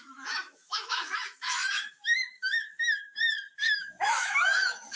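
Dogs barking in short bursts, then a quick run of about six short, high-pitched yelps in the middle, followed by louder barking near the end.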